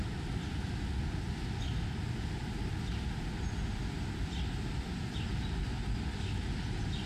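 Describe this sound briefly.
Steady rumble of city road traffic on a wide avenue.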